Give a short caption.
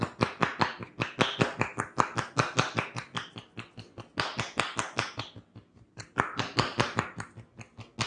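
Rapid percussive hand tapping of Indian head-massage tapotement: palms held together with loose fingers chopping on the neck and shoulders, so the fingers clap against each other at every stroke. It comes in long quick runs.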